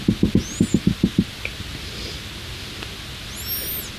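A quick run of about eight soft, low clicks in the first second and a half, from working at the computer, then faint room tone. Two faint high chirps come once early and once near the end.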